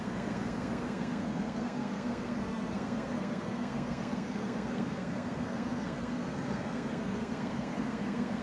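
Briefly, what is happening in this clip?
Steady low hum of a Korail Class 341000 electric commuter train standing at the platform, with no distinct events.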